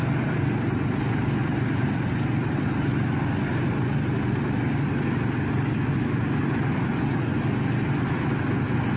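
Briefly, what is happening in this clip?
Tractor engine running steadily as it pulls a flame weeder, a low even hum under a constant rushing noise from the lit row of burners.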